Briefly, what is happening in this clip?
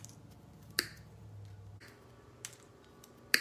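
Wire cutters snipping small plastic pegs off a plastic wreath frame.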